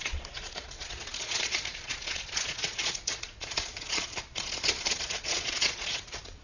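Thin plastic packaging crinkling in irregular crackles as a pack of trading-card sleeves is handled.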